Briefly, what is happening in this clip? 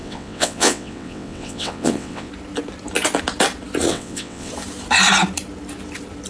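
Thick noodles in spicy sauce being slurped up from chopsticks.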